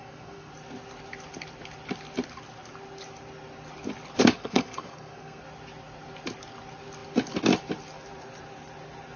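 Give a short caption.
Shiba Inu eating from a stainless-steel bowl.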